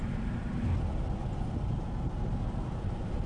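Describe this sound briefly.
Steady road noise inside a moving car with a window open: a loud, low rumble of tyres, engine and wind.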